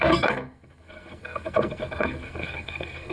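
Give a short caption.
Wooden boards being handled on a sawhorse workbench.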